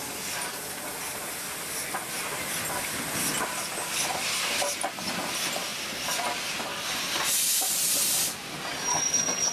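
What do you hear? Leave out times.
A steam-hauled train of freight cars rolling past close by: steady clatter of wheels over the rails.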